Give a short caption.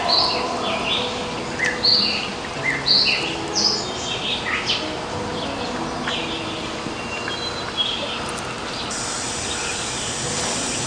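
Outdoor ambience of many short bird chirps.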